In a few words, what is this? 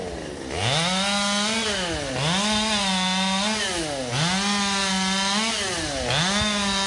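chainsaw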